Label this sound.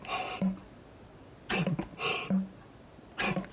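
rebreather mouthpiece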